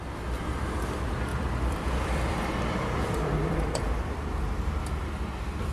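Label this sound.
metal parts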